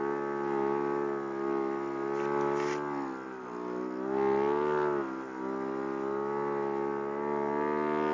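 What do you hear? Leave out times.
Snow bike, a 570 dirt bike on a Yeti 129 SS track kit, climbing hard.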